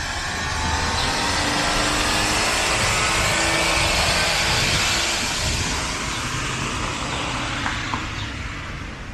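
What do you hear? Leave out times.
A motor vehicle passing on the street.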